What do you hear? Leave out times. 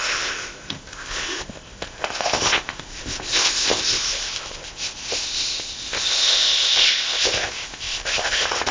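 A folded glossy paper poster being unfolded and handled, rustling and crinkling, with a few sharp crackles of the paper.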